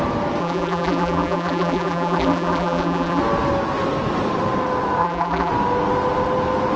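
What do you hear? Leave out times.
Kaabo Wolf King GT electric scooter's dual hub motors whining steadily at cruising speed, over wind and tyre noise.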